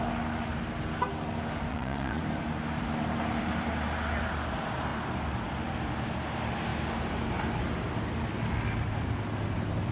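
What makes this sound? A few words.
car engine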